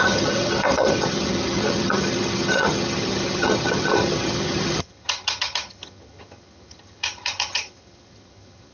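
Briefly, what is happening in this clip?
Metal clicks and clinks as a piston with its connecting rod and a ring compressor are handled against the engine block, coming in short bursts with silent gaps between them.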